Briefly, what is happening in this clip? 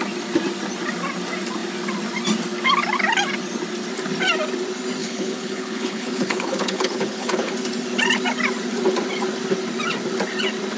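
A cloth wiping the plastic body of a top-load washing machine, making short squeaks and scattered rubbing clicks over a steady low hum.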